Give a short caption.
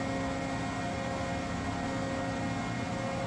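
Large CNC bridge mill running while its ram head travels down.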